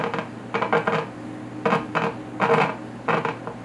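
Handling noise from the metal chassis of a 1949 General Electric television: about five bursts of metallic clatter and scraping as hands work the controls at its lower front. A steady low hum runs underneath.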